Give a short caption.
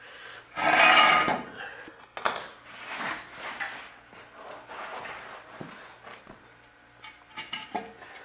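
Metal parts being handled: clanks, knocks and scraping as a steel suspension trailing arm is picked up and offered into its mount under the car.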